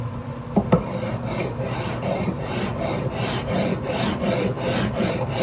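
Sandpaper on a sanding block rubbed back and forth along the fingerboard of a 1947 Martin guitar neck, about three strokes a second. Two short knocks come about half a second in, just before the strokes start.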